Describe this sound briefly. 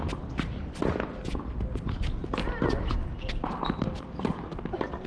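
Tennis rally on a hard court: a string of sharp pops from racket strikes on the ball and ball bounces.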